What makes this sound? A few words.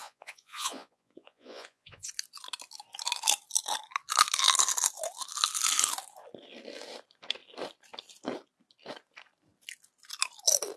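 chip eating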